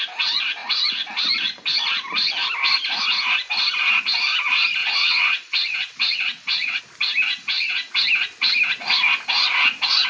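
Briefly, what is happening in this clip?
Jungle bush quail calling: a fast, continuous run of high, repeated chirping notes.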